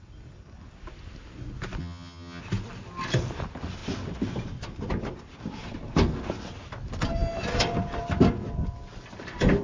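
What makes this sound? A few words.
cyclekart engine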